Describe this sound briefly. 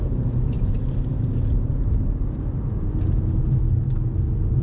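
Audi's engine heard from inside the cabin at racing speed, its note repeatedly climbing as the car accelerates through the gears and dropping back at each shift, over a heavy rumble of road and wind noise.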